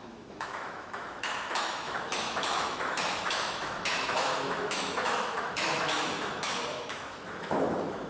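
Table tennis rally: the ball clicking sharply off the rackets and the table in quick alternation, a few hits a second for about six seconds, then stopping. A short loud burst of noise follows about seven and a half seconds in.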